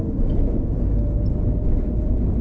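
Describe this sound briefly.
Irisbus Crealis 18 GNV articulated natural-gas bus driving, heard from on board.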